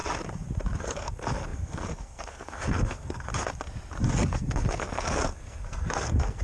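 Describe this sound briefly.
Footsteps on packed snow in a steady walking rhythm, with wind buffeting the microphone.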